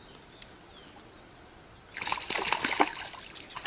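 A hooked crucian carp splashing at the surface of the river, starting about two seconds in as irregular, rapid sloshes and splatters.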